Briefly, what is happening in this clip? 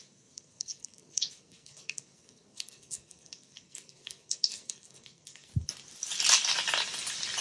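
Mustard and cumin seeds crackling in hot oil, with scattered sharp pops.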